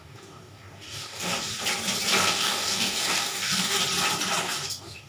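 Water running from a tap in a steady stream, starting about a second in and stopping about four seconds later.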